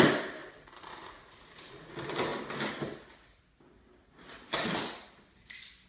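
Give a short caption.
Car key being dragged and jabbed through packing tape on a cardboard box, in irregular scratchy tearing strokes.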